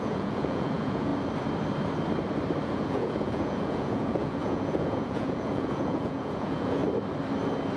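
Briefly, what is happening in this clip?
A JR East Jōban Line train running steadily at speed, heard from inside the carriage: the even rumble of wheels on rail under a constant low hum and a faint high whine.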